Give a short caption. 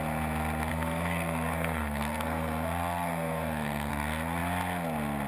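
Extra 330 model aerobatic plane's engine running, heard close up from a camera on the fuselage, steady with a rush of air, its pitch dipping and coming back up several times as the throttle is eased back and opened again through the manoeuvres.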